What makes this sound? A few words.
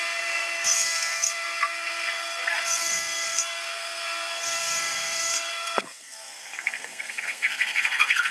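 power tool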